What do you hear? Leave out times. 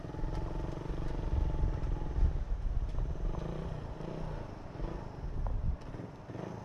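Motorcycle engines running at low revs, their pitch wavering as they idle and pull away.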